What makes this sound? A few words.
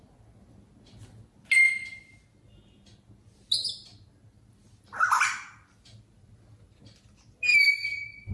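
parrot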